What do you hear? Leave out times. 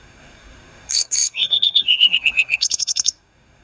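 Brown-chested jungle flycatcher (sikatan rimba dada coklat) singing: bursts of rapid high chirps, trills and short falling whistles, in phrases broken by brief pauses.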